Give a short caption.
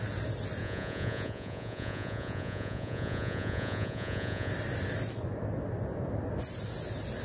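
SATA RP spray gun spraying clear coat on compressed air at about 2 bar: a steady airy hiss in long passes.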